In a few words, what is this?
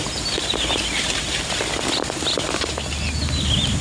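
hoe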